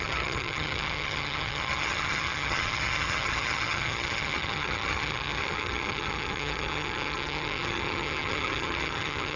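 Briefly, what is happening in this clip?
Go-kart engine running hard at racing speed, heard from a camera mounted on the kart, over a steady rush of wind and tyre noise.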